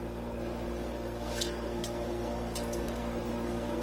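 Steady low electrical hum, with a few faint clicks from the plastic toy figure being handled as a part is pushed into place.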